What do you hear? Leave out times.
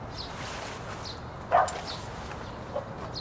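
Small birds chirping outdoors.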